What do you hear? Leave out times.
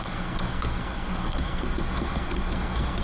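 Computer keyboard keys being tapped in irregular clicks, over a steady low hum.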